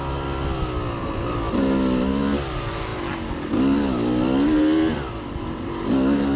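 2000 Yamaha YZ250 two-stroke single, fitted with an FMF Fatty pipe and Turbinecore 2 silencer, running under load, its note rising and falling repeatedly as the throttle is opened and closed. It eases off briefly a little past four and a half seconds in, then picks up again.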